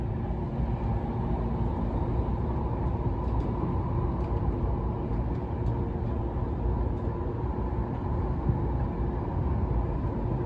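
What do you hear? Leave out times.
Electric Narita Line train running, heard from inside the carriage: a steady rumble of wheels on rails with motor hum.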